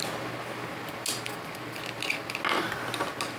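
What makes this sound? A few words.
Lego bricks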